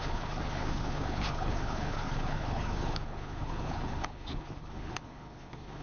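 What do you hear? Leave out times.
Car running at a crawl with the window down.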